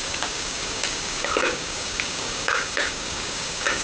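Irregular light clicks and taps of a plastic LED lantern being handled, its end cap twisted and pulled as someone tries to open it.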